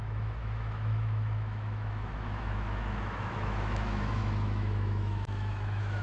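Electric dirt bike riding along a street: steady wind and road rumble with the motor's thin whine, which slides down in pitch over the last few seconds as the bike slows.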